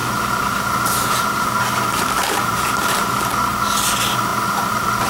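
Angel Soft 2-ply toilet paper being unrolled from a large roll by hand: soft paper rustles, with a brief sharp noise about two and a half seconds in that is the loudest sound. A steady background hum runs underneath.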